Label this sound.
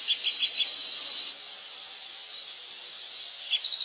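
insects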